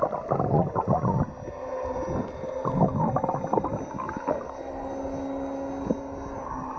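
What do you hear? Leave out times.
Muffled underwater sound at the camera: water sloshing and gurgling.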